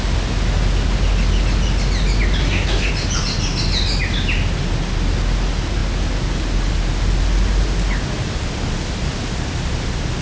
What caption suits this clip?
Soundscapes > Nature
Atmos Australian Bush Single bird call Zoom H1n